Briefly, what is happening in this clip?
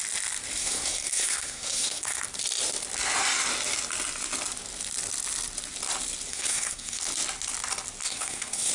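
Dry soap crushed and crumbled between the fingers: a steady run of crisp crackling crunches and small snaps.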